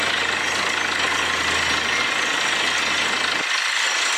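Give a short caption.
Truck-mounted borewell drilling rig drilling: a loud, steady rush of machinery noise.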